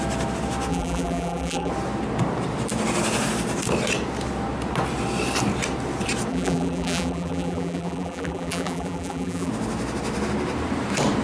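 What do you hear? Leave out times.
A knife cutting and scraping through a thick white sole block, with scattered sharp clicks of handling.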